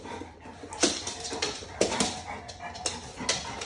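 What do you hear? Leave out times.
A yellow Labrador whining, with short barks and yips, amid many sharp clicks and taps.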